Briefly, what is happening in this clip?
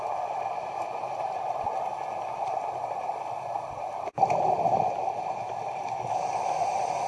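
Underwater sound of a scuba dive: a steady watery rushing with bubbling gurgles of divers' exhaled air from their regulators, and a few short high hisses.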